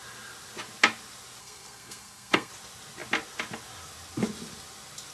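A handful of faint, irregular taps and clicks as fingers pick chopped cilantro off a small wooden cutting board and drop it into a plastic measuring spoon. One tap, about four and a half seconds in, is duller than the rest.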